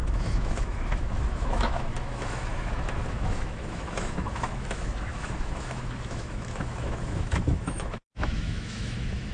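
Chevrolet Avalanche pickup's V8 running at low speed on a rough, rocky trail, with tyres crunching over stones and scattered knocks from rocks under the truck. The sound breaks off for a moment near the end.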